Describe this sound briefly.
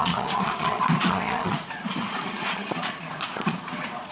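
Siberian husky's claws clicking and scrabbling irregularly on a hardwood floor as it spins, chasing its tail.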